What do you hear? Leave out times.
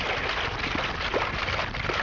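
Wind buffeting the microphone.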